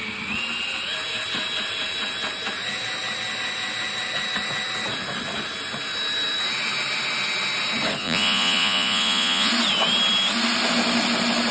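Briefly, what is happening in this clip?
DeWalt drill mixing mortar, its motor running in a long stretch with its pitch stepping up and down.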